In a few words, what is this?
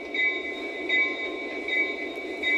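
locomotive bell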